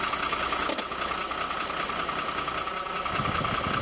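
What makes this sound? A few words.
tractor engine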